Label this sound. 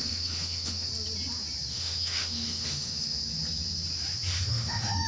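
chicken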